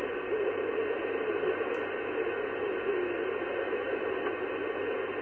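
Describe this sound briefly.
sBitx shortwave transceiver receiving the 11-metre band on 27.555 MHz upper sideband, giving out a steady hiss of band noise and static through its speaker, cut off above about 3 kHz by the receiver's filter.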